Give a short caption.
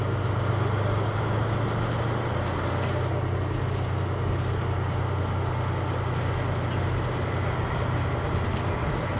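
Diesel train engine running loud and steady.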